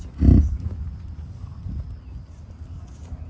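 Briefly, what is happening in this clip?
American bison grunting.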